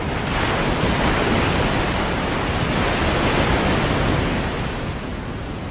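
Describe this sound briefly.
Ocean surf washing up on a sandy beach.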